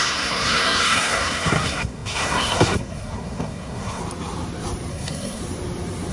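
Automatic car wash spraying the car with a loud hiss, which cuts off about three seconds in and leaves a steady, quieter rush.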